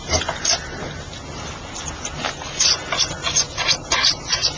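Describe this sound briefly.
Irregular rubbing and rustling.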